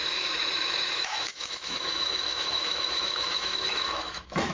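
Worn bimetal hole saw spinning in reverse, scraping through the bottom of a Pyrex dish in a silicon carbide and water slurry: metal on glass, a steady gritty grinding with a high whine. It falters briefly about a second in and stops about four seconds in.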